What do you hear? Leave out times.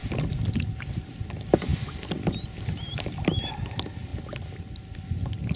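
Water splashing and slapping as a hooked fish is grabbed by hand at the side of an inflatable boat, with scattered small knocks and clicks of handling against the hull.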